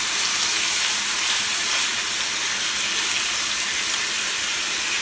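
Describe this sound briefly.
Chicken pieces sizzling steadily in a stainless steel sauté pan, with a few brief sounds of the utensil stirring and turning them.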